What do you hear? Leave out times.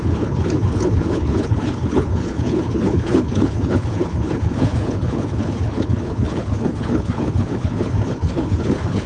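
Jaw crusher running under load, its jaws crushing rock: a steady, dense rumble full of constant cracking and clattering of stone.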